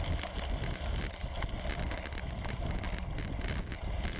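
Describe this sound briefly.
Mountain bike ridden fast along a dirt singletrack: steady low rumble of wind on the microphone and tyres on the trail.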